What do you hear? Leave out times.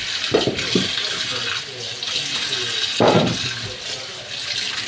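Kitchen tap turned on and running steadily into a stainless-steel sink while Brussels sprouts are rinsed under the stream. About six sharp knocks stand out above the water, louder than the running tap.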